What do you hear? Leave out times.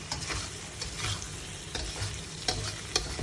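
Beef pieces in curry spice paste sizzling in a steel wok while a slotted metal spatula stirs and scrapes them, with scattered clicks and scrapes of the spatula on the pan.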